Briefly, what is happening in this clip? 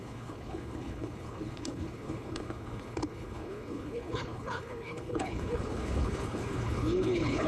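Water running steadily down a pool water slide and splashing into the pool, with voices in the background.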